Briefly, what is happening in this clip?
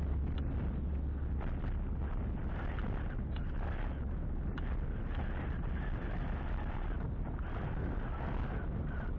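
Pickup truck driving, heard from inside the cab: a steady low engine hum with road and wind noise.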